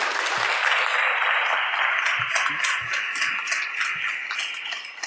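Audience applauding after a talk, dense at first and thinning out and fading over the last couple of seconds.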